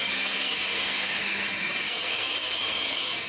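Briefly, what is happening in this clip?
Electric kitchen blender running steadily, blending salsa.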